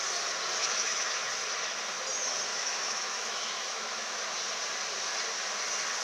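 Rebuilt Bulleid Merchant Navy class Pacific steam locomotive 35028 Clan Line rolling slowly past, heard as a steady hiss with no distinct exhaust beats.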